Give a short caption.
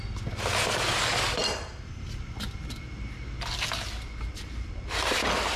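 Hard metal parts clinking and clattering as they are handled and set down, in several short bursts over a low steady hum.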